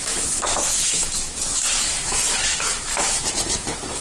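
Pages of a large hardcover comic book being turned one after another by hand: several faint, short paper flicks and rustles.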